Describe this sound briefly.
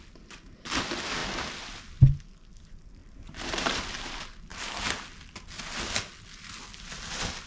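Plastic bubble wrap crinkling and rustling as a parcel is pulled open by hand, in irregular bursts with short pauses.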